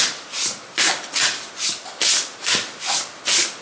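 A deck of oracle cards being shuffled by hand, the cards swishing against each other in a steady rhythm of about two to three strokes a second.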